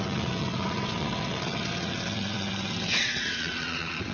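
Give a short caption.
Turbocharged diesel truck engine running under load with a steady note.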